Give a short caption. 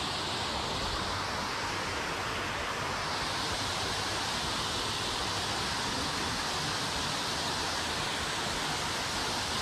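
Water pouring over a canal spillway's row of weirs into the pool below.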